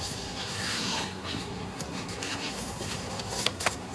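Soft rustling and brushing of paper as the pages of a hardcover picture book are turned by hand, with a couple of light clicks near the end.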